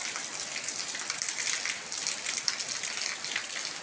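Heavy rain falling on pavement and roofs: a dense, steady hiss full of sharp drop ticks.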